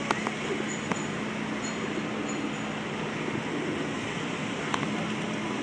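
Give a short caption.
Busy city-street ambience.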